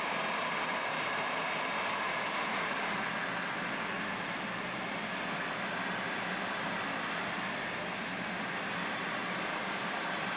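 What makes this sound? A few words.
heat gun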